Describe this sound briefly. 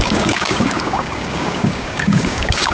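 A wet fishing net being hauled by hand over the side of a small boat.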